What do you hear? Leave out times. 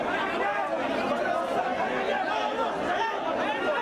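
Crowd chatter: many people talking and calling out at once, a dense babble of overlapping voices with no one voice standing out.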